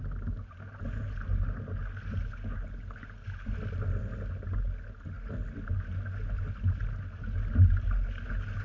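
Wind rumbling over the microphone in uneven gusts, over the wash of water around a small sailing dinghy.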